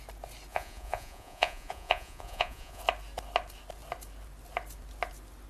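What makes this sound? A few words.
knife chopping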